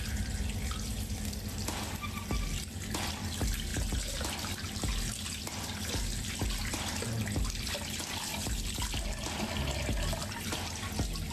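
Kitchen tap running into a stainless steel sink as a raw milkfish is rinsed and rubbed by hand under the stream. Small splashes and knocks come as the fish is handled.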